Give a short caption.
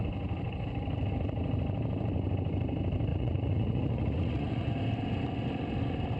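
Motorcycle engine running under way, heard on board, with wind rush on the microphone; the engine note rises and falls as the throttle opens and closes.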